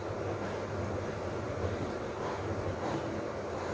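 Steady low background noise of the room, a faint even rumble and hiss, with a few faint high ticks about half a second apart in the first half.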